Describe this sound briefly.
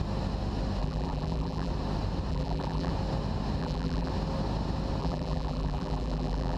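Cessna 172's four-cylinder piston engine and propeller droning steadily, with wind noise, heard inside the cabin on approach to land.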